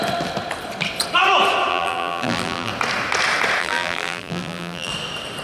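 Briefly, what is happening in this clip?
Table tennis rallies: a celluloid-type ball clicking off bats and the table in quick exchanges, with loud shouts from the players after points, several times, in a large hall.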